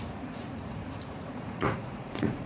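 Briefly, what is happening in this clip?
Rumi Oracle cards being shuffled by hand.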